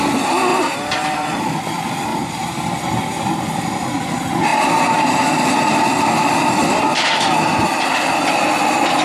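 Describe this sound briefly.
Calves and cattle bawling in long drawn-out calls, one after another, around a calf branding.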